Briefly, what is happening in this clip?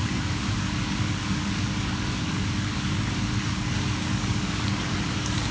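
Hot oil sizzling and bubbling as pappadoms deep-fry in a pan, over the steady hiss and hum of a kitchen range and ventilation.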